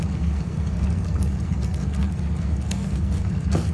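Steady low hum under faint clicks and sloshing as pomfret pieces are slid into simmering coconut curry in a clay pot and stirred with a wooden spoon.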